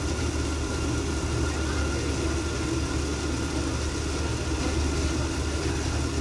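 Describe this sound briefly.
Water-powered gristmill running and grinding: the millstones, turbine-driven shafts and belts give a steady mechanical rumble with a constant low hum while meal pours from the stones.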